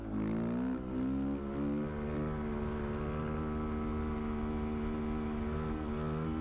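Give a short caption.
Motorcycle engine running at a steady pitch while riding, with a low rumble of wind underneath.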